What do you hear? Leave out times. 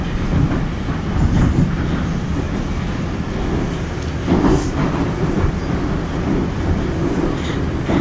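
Moscow Metro train heard from inside the car as it pulls out of a station and runs into the tunnel.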